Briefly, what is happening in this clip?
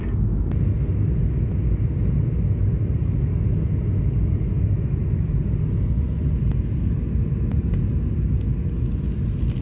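Steady low roar in the economy cabin of an Airbus A220-300 in flight, from airflow and its Pratt & Whitney PW1500G geared turbofan engines, heard from a window seat as the descent begins.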